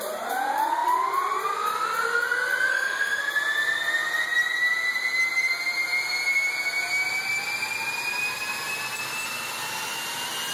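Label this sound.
turbine engine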